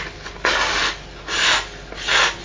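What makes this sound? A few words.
knife cutting paper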